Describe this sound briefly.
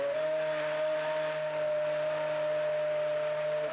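Countertop blender puréeing soaked cashews into a thick paste.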